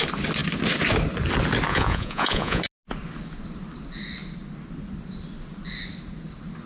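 Close rustling and clicking as a tent pole is handled and stood up, with a sharp knock between one and a half and two and a half seconds in. After a brief cut, steady high insect buzzing carries on alone, with a few faint short chirps.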